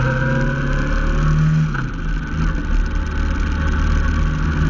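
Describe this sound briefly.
Honda NT700V Deauville's V-twin engine running steadily under way.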